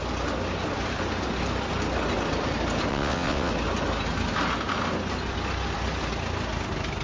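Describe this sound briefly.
Petrol engine of an armoured railway locomotive running steadily, a low rumble with faint ticking.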